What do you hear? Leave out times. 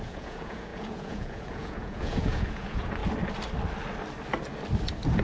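Wind rushing over the camera microphone with the tyres of a Trek Stache hardtail mountain bike rolling over a dirt trail.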